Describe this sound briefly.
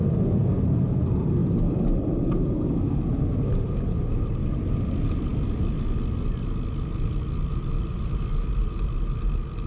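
Steady wind rumble on the microphone of a camera carried on a moving bicycle.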